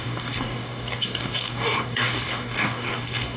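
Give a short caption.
Close-miked eating sounds: quiet chewing of cheesy spaghetti with small wet mouth clicks.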